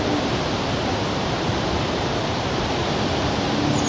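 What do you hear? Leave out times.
Wind blowing on the microphone: a loud, steady rush with low buffeting gusts.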